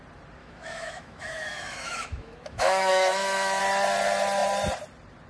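Battery-powered handheld strapping tool working a plastic strap around a bale. Its motor whirs briefly twice, the second time falling in pitch as the strap draws tight. Then comes a louder steady buzz of about two seconds as it friction-welds the strap, cut off by a click.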